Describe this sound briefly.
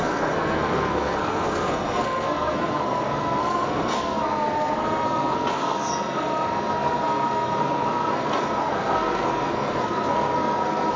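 Natural-gas transit bus drivetrain (Detroit Diesel Series 50G engine with Allison World B400R automatic transmission) running, with a high whine of several pitches.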